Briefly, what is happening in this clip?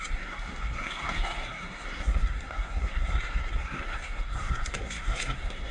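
Water gurgling and lapping against a plastic sit-on-top kayak as it is paddled quietly, with a few faint paddle ticks and a low rumble of wind on the microphone.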